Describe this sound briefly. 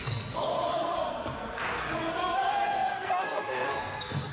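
A basketball being dribbled and bounced on a hardwood court during play, heard as repeated sharp knocks, with players' voices calling out and echoing in a large sports hall.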